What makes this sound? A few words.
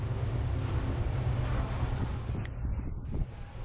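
freight train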